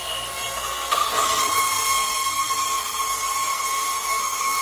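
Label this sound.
band saw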